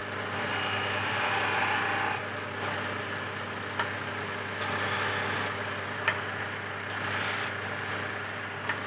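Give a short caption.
A few clicks.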